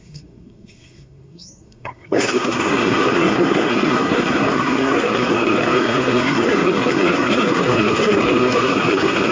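A ginger-grinding mill with a metal hopper starts abruptly about two seconds in and then runs with a loud, steady grinding noise as ginger is fed in to be ground into powder.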